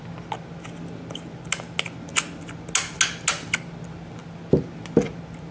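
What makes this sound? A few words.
hand tools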